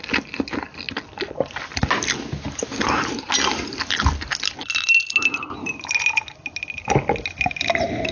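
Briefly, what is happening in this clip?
Close-miked chewing of sauce-coated Korean fried chicken (yangnyeom chicken): many small wet, crunchy bites and crackles.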